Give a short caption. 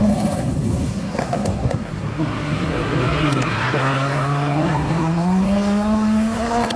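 Historic rally car engines revving hard, the note climbing in pitch and dropping back at each gear change several times over, with tyre noise as the cars slide through the corners.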